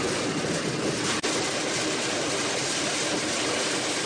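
Pedal-powered rail cart rolling along railway track: a steady loud rumble and rattle of its steel wheels on the rails, mixed with wind noise. The sound cuts out for an instant about one and a half seconds in.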